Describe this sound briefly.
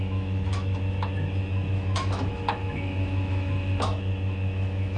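Ambient soundtrack of a glass sound installation.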